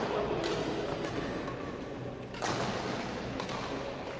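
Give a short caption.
Badminton rally.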